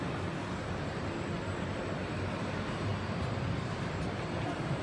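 Flexographic label printing machine running steadily as it feeds printed label tape over its rollers: an even, unbroken mechanical noise.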